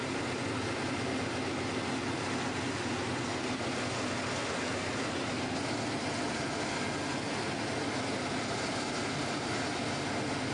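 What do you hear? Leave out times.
Timesaver wide-belt grinder running, its motors, abrasive belt and conveyor feed making a steady, loud mechanical drone.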